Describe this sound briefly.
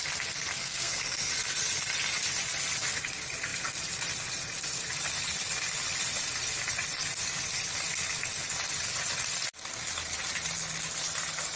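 Food sizzling and crackling as it fries in a pan.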